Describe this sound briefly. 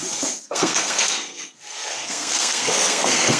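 Plastic wrap and foam packing rustling and crinkling in irregular handfuls as a boxed machine is unwrapped by hand, with a few sharp knocks.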